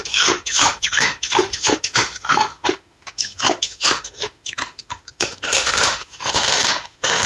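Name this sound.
ice chewing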